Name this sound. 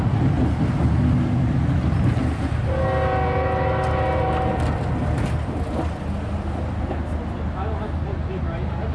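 train horn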